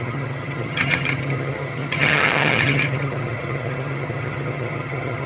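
Industrial sewing machine stitching slowly in short bursts, a brief one about a second in and a longer, louder run about two seconds in, over a steady low motor hum.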